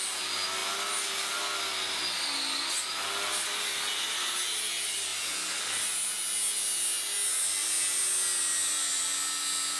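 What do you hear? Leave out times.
Angle grinder dressing down welds on a narrowboat's steel handrail, throwing sparks. The motor whines without a break, its pitch dipping and recovering as the disc bites into the steel and eases off.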